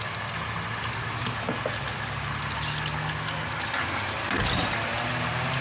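A distant lawn mower engine droning steadily under the hiss of falling rain, with a few light clicks and one brief, loud bump about four and a half seconds in.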